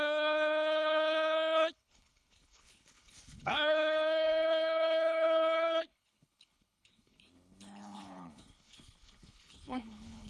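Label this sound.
herding call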